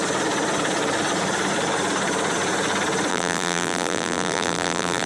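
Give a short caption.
Coast Guard rescue helicopter hovering low overhead, its rotor and engine making a steady, even noise.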